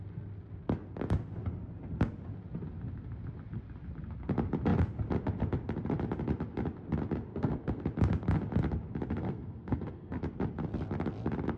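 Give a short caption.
Aerial fireworks bursting.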